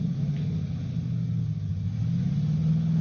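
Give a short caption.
Engine of a home-built, 3D-printed Lamborghini Aventador replica revving and accelerating, its pitch climbing and dropping again and again.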